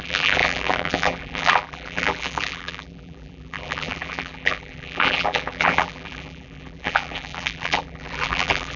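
Paper pages of a hardcover picture book being turned and handled, with irregular rustling and sharp taps and knocks, and a brief lull about three seconds in.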